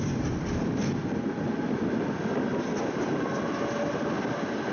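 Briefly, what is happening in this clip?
Tram running along its rails, with a steady rumble and rattle of wheels and car body.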